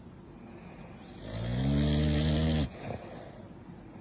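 A sleeping pug snoring: one long, deep snore starting about a second in and lasting about a second and a half, rising and then easing off before it stops sharply.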